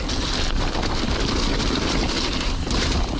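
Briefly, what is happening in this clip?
Wind noise on the camera microphone and the rolling rattle of a mountain bike descending a wet, stony track.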